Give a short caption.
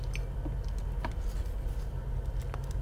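Small clicks as the cordless tyre inflator's hose chuck is worked off the tyre valve stem.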